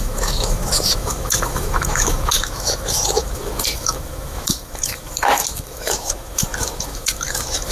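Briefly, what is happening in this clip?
Close-up biting and chewing of raw kenikir (Cosmos caudatus) leaves and stems, with crisp crunches and clicks scattered throughout.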